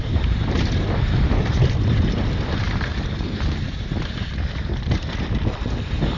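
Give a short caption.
Downhill mountain bike descending a dirt forest trail at speed: wind rushing over the camera microphone, tyres on loose dirt, and the bike rattling and knocking over bumps.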